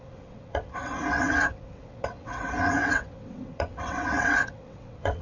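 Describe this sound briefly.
Steel knife blade drawn across an AccuSharp tri-stone in single freehand sharpening strokes.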